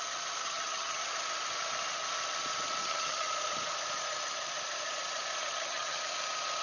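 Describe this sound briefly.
Chevrolet Tornado's four-cylinder engine idling steadily in the open engine bay, with a steady high-pitched whine over the running.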